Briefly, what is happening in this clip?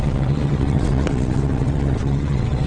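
Truck diesel engine idling steadily.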